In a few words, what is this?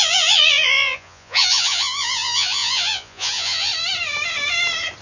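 palm civet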